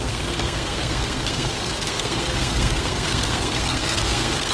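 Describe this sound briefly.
Heavy rain drumming on a car's windscreen and roof, heard from inside the moving car, over the low rumble of the engine and tyres on the wet road.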